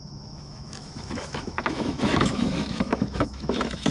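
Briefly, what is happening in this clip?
A hooked redfish being reeled in to the side of a kayak.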